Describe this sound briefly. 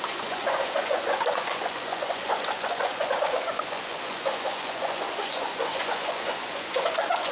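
Guinea pigs rustling in loose hay and chewing it: a running patter of small, crisp clicks that come in clusters.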